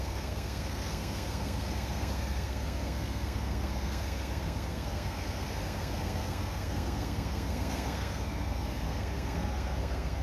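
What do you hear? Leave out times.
Sand-unloading water pump's engine running steadily with a deep drone, mixed with the hiss and splash of water jets from hoses breaking up wet sand into slurry.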